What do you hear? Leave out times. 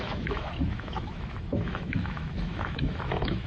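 A hooked rainbow trout being played close to a kayak.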